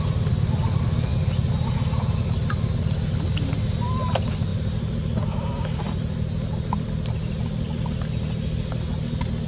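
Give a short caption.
Outdoor ambience.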